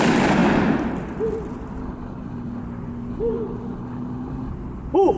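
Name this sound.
shotgun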